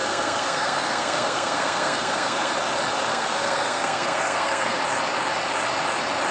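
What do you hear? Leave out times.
Propane torch burning with a steady, even hiss while it heats a steel knife blade for heat treating.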